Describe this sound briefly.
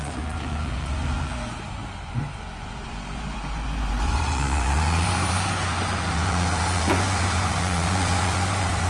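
Caterpillar D6R XL bulldozer's diesel engine working as the blade pushes dirt and roots.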